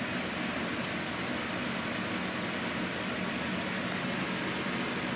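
Steady, even hiss of road and running noise inside a moving car's cabin, with a faint low hum underneath.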